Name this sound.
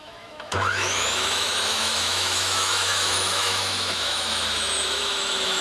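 mitre saw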